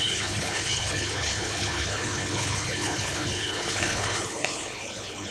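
Aquarium filters and air pumps running, a steady sound of moving water over a low hum that eases off about three and a half seconds in. A few faint clicks come from the plastic fish bags being handled.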